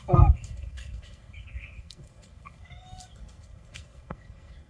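High-pitched animal squeaks and chirps: a loud falling squeal right at the start, then a few faint short chirps, and a single sharp click about four seconds in.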